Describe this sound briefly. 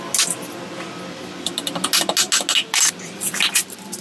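Ratchet wrench clicking as bolts on a manual gearbox casing are turned: a few short runs of clicks.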